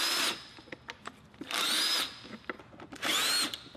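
Cordless power driver spinning out timing-cover bolts in three short runs of about half a second each, its whine rising as it spins up. Light clicks come between the runs.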